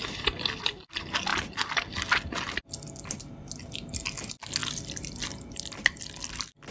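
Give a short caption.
Close-miked eating sounds: wet chewing, crunchy bites into glazed fried chicken, and slurping of black bean noodles, a busy run of short clicks and wet smacks.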